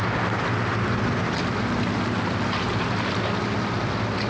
north beach, staten island
waves, cars, boats, planes